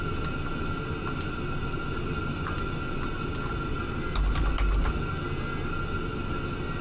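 Computer keyboard being typed on: scattered soft key clicks, with a quick run of keystrokes and a low bump about four and a half seconds in, over a faint steady high-pitched electrical whine.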